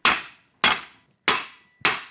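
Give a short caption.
A mallet striking a wooden block held against sheet metal clamped over a bending mandrel in a vise.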